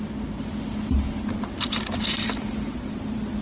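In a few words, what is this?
miniature toy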